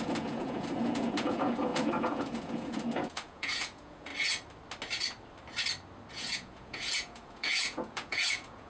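Short scraping strokes of a hand tool across a steel knife blade, about nine of them at a little over one a second. Before them, a low rumbling noise stops abruptly about three seconds in.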